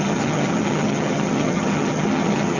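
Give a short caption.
Steady low machine hum with an even hiss, holding one pitch without change.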